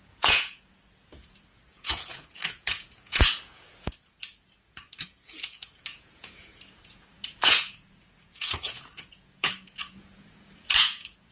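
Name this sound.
camera shutter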